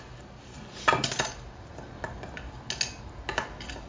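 Light metallic clicks and clinks of coloured craft wire being bent and wound by hand around a wooden spatula, the wire ends knocking against the wood and each other. A sharp click at the start, a quick cluster with a brief high ring about a second in, and a few single taps near the end.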